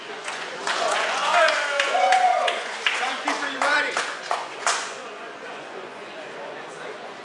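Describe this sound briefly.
Men's voices talking and calling out.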